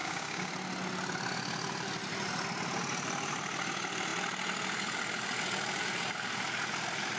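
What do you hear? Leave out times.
Class 37 diesel locomotives (English Electric V12) under power passing close by, the engine noise loud and steady with a thin high turbocharger whistle over wheels running on the rails.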